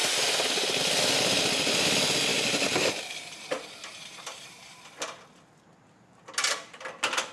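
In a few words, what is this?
power tool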